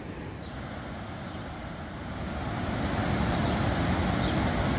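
Steady rumble of traffic on the bridges overhead, growing louder about halfway through.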